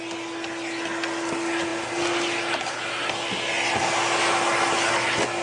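Shop vacuum running with a steady hum and rush of air as its nozzle sucks up rat droppings from an attic floor, with small clicks of droppings rattling into the nozzle. The rush grows a little louder after a second or two.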